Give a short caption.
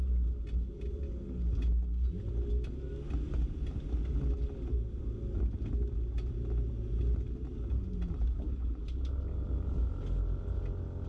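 Off-road competition car's engine heard from inside the stripped cabin, loud and revving up and down as it is driven over rough ground, with knocks and rattles from the body.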